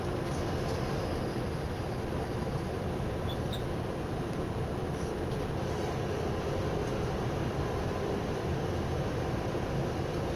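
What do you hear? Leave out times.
Steady running noise of a Tokyu Oimachi Line electric commuter train, heard from inside the car as it travels at speed: a constant low rumble of the wheels on the rails, with no let-up.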